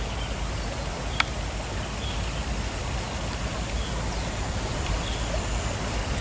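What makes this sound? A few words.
ambient noise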